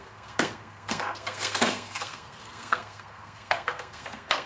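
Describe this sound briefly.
Irregular metallic clanks, knocks and scrapes of a Harbor Freight manual tire changer's steel demount bar being levered around the center post to work a tire bead off an aluminum rim, with the bar grinding against the rim.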